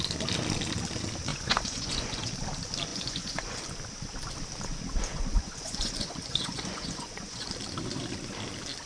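A shallow rocky stream trickling faintly over stones, under a steady high-pitched drone, with a few scattered footsteps on loose stones.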